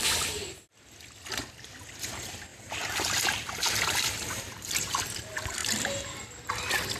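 Water splashing and trickling in irregular bursts, from goldfish being caught and handled in shallow water.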